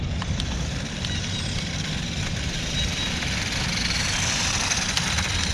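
Small 1:18-scale toy RC car's electric motor and gears whirring as it drives on asphalt, a steady high hiss-like whir over a low rumble.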